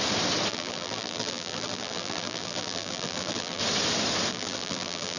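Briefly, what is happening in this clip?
Diesel-engined paddy thresher running steadily while threshing rice: a loud, even mechanical noise with a steady low engine hum underneath.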